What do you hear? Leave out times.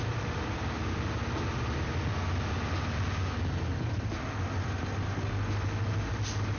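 Mercedes-Benz LO-812 bus's four-cylinder diesel engine running steadily under way, heard from inside the cabin as a deep steady hum over road noise.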